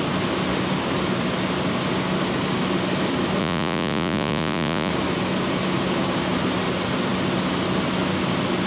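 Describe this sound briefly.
Fire trucks' diesel engines running steadily, a constant hum with one low tone.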